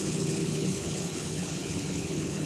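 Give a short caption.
Model train running past: its locomotives' electric motors whirring and the wheels rolling on the track, a steady hum with a hiss on top.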